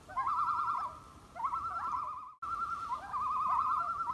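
Common loon tremolo calls: several quavering, fast-wavering phrases in a row, each rising in and then warbling rapidly up and down.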